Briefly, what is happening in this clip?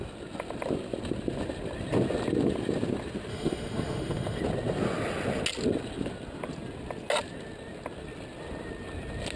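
Dirt bike ridden slowly over a dry, rocky dirt trail: an uneven rattling and crunching from the tyres and chassis.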